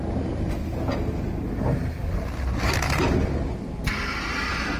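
Automatic turntable stretch-wrapping machine running with a steady mechanical hum and a few clicks, a short loud rush about three seconds in, then about a second of steady compressed-air hiss from the pneumatic film clamp and cutter cylinders.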